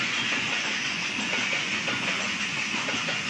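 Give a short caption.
Pakistan Railways passenger coaches passing close by, their wheels clattering steadily over the rail joints with a heavy rolling rumble.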